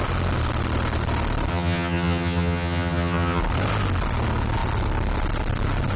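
Motorcycle riding sound: heavy wind noise on the microphone over a BMW R1200GS boxer-twin engine running at road speed, its note shifting about three and a half seconds in as the bike enters a hairpin bend.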